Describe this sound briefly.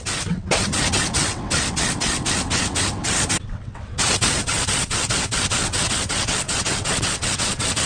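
Air spray gun hissing as it sprays black paint onto a subwoofer's speaker basket.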